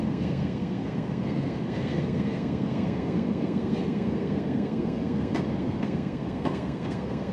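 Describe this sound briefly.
Old electric suburban train pulling out.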